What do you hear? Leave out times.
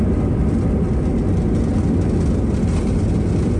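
Airbus A320 cabin noise as the jet slows on the runway after touchdown: a loud roar of its IAE V2500 engines and the runway rumble.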